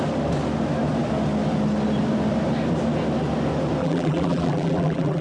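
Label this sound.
bus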